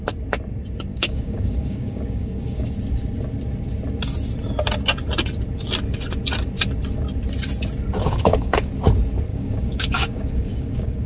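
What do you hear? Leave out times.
Chopsticks clicking and scraping against a stainless steel plate as a rice dish is mixed.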